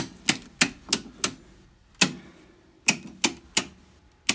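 Circuit breakers in a home breaker panel being snapped off one after another by hand. About ten sharp clicks come in quick runs of three to five, with short pauses between the runs.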